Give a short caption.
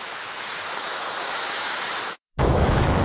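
Three sharp clicks.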